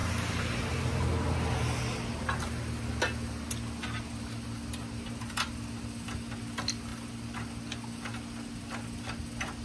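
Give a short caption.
Scattered small clicks and taps of plastic and metal hood-latch parts and a screwdriver being handled and fitted.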